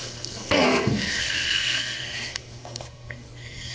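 A sudden bump about a second in, then a loud breath close to the microphone lasting about a second and a half, over a steady low hum.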